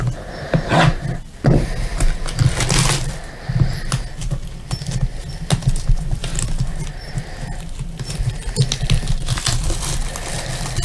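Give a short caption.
Gloved hands handling a cardboard trading-card hobby box.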